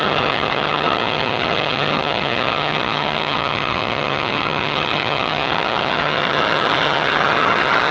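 Boeing C-17 Globemaster III's four Pratt & Whitney F117-PW-100 turbofan engines at full takeoff power as the aircraft lifts off and climbs away: a steady jet roar with a high whine, growing louder near the end.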